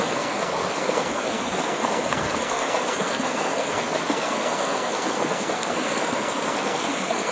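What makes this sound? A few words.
stream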